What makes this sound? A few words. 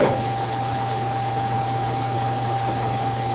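hum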